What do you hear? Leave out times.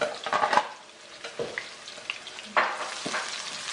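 Sliced shallots and garlic sizzling in hot oil in a pan, with a spatula scraping and knocking against the pan now and then.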